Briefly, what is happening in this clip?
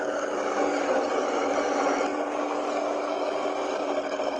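Simulated tank engine sound from the IBU 3 sound unit's speaker in a 1:16 Heng Long RC tank, running steadily with its pitch rising and falling as the model drives. The whine of the small electric drive and the rattle of the tracks on paving run under it.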